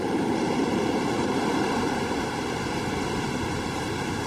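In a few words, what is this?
surf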